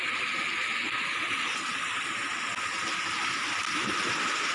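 A person jumps feet-first into the water with a splash about three and a half seconds in, over a steady rush of water.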